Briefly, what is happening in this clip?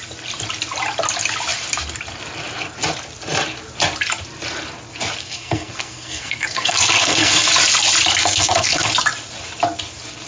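Soaked kitchen sponges squeezed and swished under soapy water in a stainless steel sink: soft squelches and small splashes.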